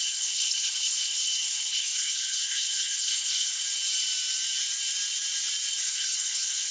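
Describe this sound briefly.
Floor sanding machine motor running with a high whine.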